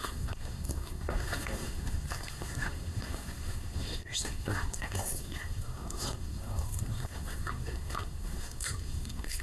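Close-miked eating of rotisserie chicken: chewing with many wet lip smacks and mouth clicks, over a steady low hum.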